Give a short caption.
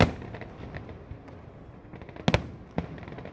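Aerial fireworks bursting.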